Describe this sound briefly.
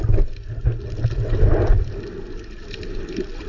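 Water sloshing and gurgling around a microphone held underwater while snorkeling.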